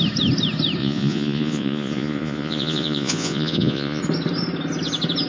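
Small birds singing in short runs of quick falling chirps, repeated several times, over a steady low engine-like rumble. A single light knock comes a little before three and a half seconds in.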